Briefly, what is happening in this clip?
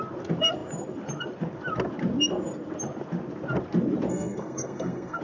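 Pedal boat under way: its paddle wheel churning and splashing the water.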